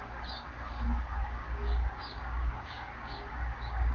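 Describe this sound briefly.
A bird chirping.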